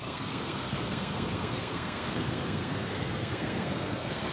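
Surf breaking on a sandy beach: a steady wash of noise, with some wind on the microphone.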